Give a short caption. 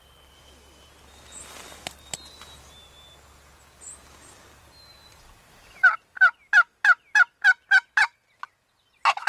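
Wild turkey yelps.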